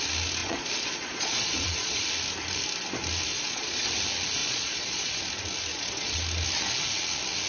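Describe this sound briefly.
Bicycle drivetrain running with the rear wheel spinning off the ground: chain whirring over a 9-speed 11-46t cassette as a Shimano Sora rear derailleur shifts from the smallest cog toward the largest.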